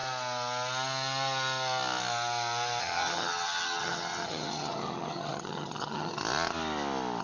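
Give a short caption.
Large Stihl two-stroke chainsaw running steadily.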